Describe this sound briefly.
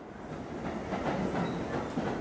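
New York City Subway 1 train pulling out of the station, its wheels rumbling and clattering over the rails.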